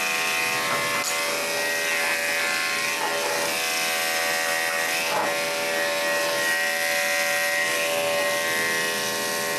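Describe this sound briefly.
Electric dog grooming clipper running with a steady motor hum as it trims a Scottish terrier's coat.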